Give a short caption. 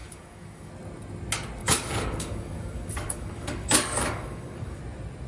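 Cordless drill/driver running in short bursts, backing screws out of an air-conditioning unit's wire fan guard.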